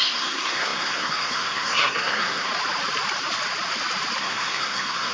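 Steady outdoor hiss with a steady high drone, broken by a short high squeal right at the start and a sharp click about two seconds in.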